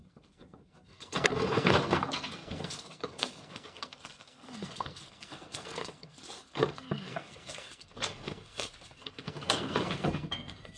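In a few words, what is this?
rebar bender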